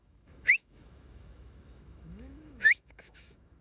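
An animal gives two short, high squeaks about two seconds apart, each rising sharply in pitch. Just before the second squeak there is a brief, fainter low sound that rises and falls.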